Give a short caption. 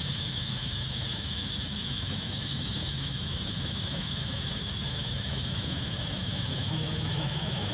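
Steady outdoor ambience: a high, even insect drone over a low hum, with no monkey calls standing out.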